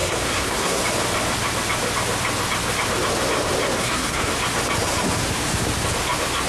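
Newborn sproodle puppy breathing and snuffling faintly, with many small quick clicks and ticks.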